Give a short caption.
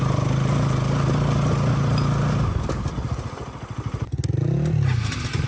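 Motorcycle engine running steadily under way.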